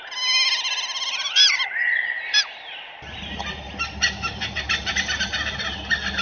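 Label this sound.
animals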